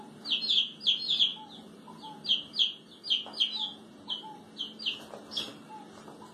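Chicks peeping: a quick run of short, high, falling cheeps, about two or three a second.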